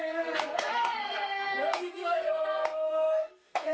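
A group of voices singing together, with a few sharp hand claps cutting through; the singing breaks off briefly near the end and picks up again.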